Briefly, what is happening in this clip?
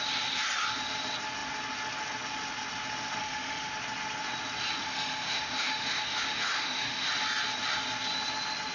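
Metal lathe running with a steady hum and a high whine while a tool bit turns a brass crown-wheel blank.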